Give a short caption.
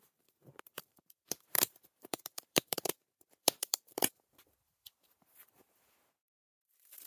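Snowshoe bindings being strapped and adjusted: sharp clicks and ripping, tearing strap sounds.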